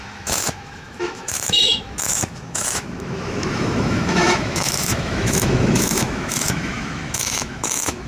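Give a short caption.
Stick arc welding on a square steel bar frame: the electrode arc crackles and sputters in many short, stop-start bursts.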